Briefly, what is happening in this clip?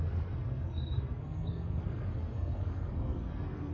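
Canadian Pacific double-stack intermodal container train rolling past: a steady rumble of wheels on rail.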